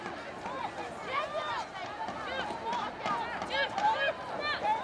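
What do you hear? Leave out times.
Rugby players' voices shouting and calling to one another on an open pitch.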